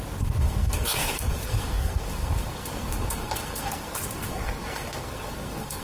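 A cat crunching dry kibble: a run of small, irregular clicks. There is a brief rustle about a second in and low rumbling in the first second and a half.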